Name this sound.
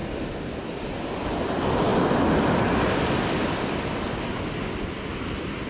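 ocean surf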